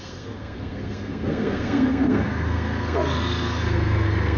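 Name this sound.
rumble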